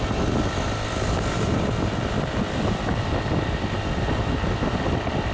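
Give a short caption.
Piaggio Beverly 300 scooter's single-cylinder four-stroke engine running under way, mixed with heavy wind and road noise.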